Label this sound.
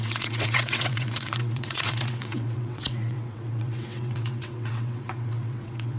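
foil wrapper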